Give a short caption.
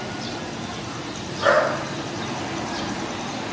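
Animal calls over steady background noise.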